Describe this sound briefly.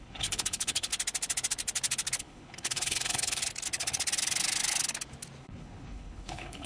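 Hands working small metal parts on an electric scooter hub motor's axle.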